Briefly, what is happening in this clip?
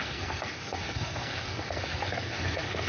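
Steady hiss and crackle of an old optical film soundtrack.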